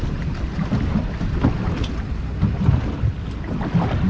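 Wind buffeting the microphone aboard a fishing boat at sea, over a steady low rumble of boat noise, with a few faint clicks.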